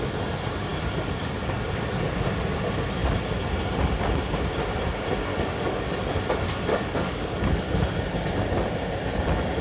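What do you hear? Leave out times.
Passenger train running at speed, heard from an open coach doorway: a steady rumble and rattle of wheels on the rails.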